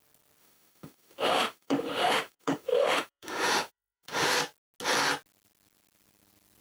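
Flat hand file scraping across a braided copper-wire cuff: about seven short strokes in a steady rhythm, each under half a second, starting about a second in. The filing lightly squares off the copper wires.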